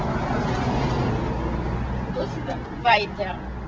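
Street traffic: a motor vehicle's low engine hum that fades about two seconds in, followed by a person's voice speaking near the end.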